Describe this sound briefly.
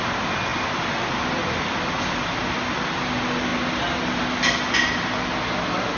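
Steady machine noise from a commercial hood-type dishwasher whose wash cycle has just ended, broken by a few sharp clicks and clanks.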